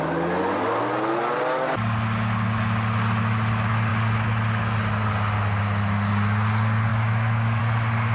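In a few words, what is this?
vehicle engine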